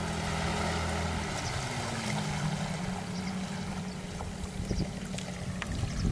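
Motorboat's outboard engine running steadily, its note shifting about one and a half seconds in. A rough, low rushing noise builds near the end.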